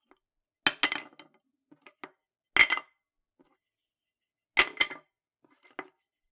Sound effects > Objects / House appliances
wooden utensils b
Picking up and dropping a wooden spoon on a countertop multiple times.